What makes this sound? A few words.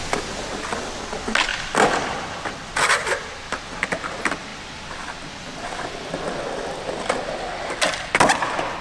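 skateboard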